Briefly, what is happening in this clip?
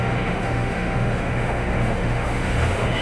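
Inside a Taipei MRT train car: the steady low hum of the train running.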